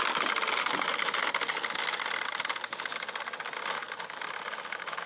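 Toy push lawnmower clattering as it is pushed over a rough driveway, a rapid steady clicking from its plastic mechanism and wheels that slowly gets quieter as it moves away.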